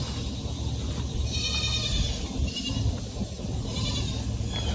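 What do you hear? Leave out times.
Livestock bleating faintly a few times.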